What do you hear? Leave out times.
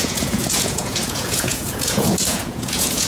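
Two puppies play-fighting, faintly heard: small vocal noises from the puppies amid scattered light taps and scuffles of paws and claws on a cork floor.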